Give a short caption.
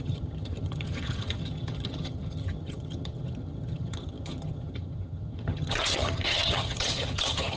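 Clear slime packed with holographic glitter flakes being kneaded, squeezed and stretched by hand: soft crackling and crinkling throughout.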